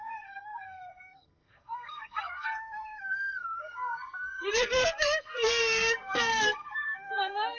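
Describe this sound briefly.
A pet dog howling along with people imitating howls: long drawn-out howls that glide and slowly fall in pitch, often two voices overlapping.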